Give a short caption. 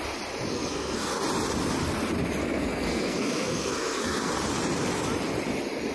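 Small Black Sea waves breaking and washing up a pebble beach.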